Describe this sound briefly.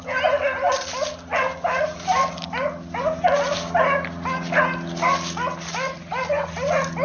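A pack of rabbit hounds baying on a rabbit's trail: many voices overlapping in a steady run of quick, excited cries.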